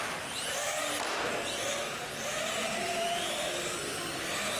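Small recoil-start nitro RC car engines buzzing and revving as the cars race, with two loud close passes at the start and about a second in.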